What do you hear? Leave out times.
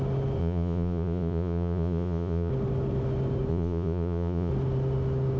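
2006 Suzuki GSX-R1000 K6's inline-four engine through a full Yoshimura carbon-titanium exhaust, cruising at steady revs.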